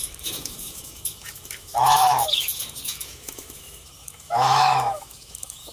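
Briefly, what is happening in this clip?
Budgerigars chirping softly, with many small clicks as they peck at bread and seed.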